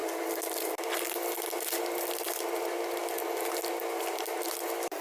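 Foil-lined plastic wafer wrapper crinkling and rustling in nitrile-gloved hands as the wafer bar is slid out, in small scattered crackles over a steady background hum.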